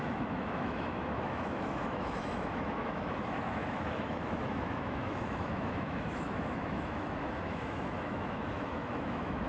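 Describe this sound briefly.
A train rolling through a grade crossing: a loud, steady rumble of wheels on rail that holds without a break, with scattered clicks.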